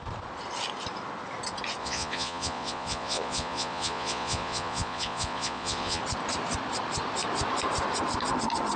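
The gear mechanism of a Land Rover Freelander 2 rear wiper motor being worked back and forth by hand, rubbing with a rapid run of clicks, about four to five a second. The mechanism is stiff from seized old grease and is freeing up.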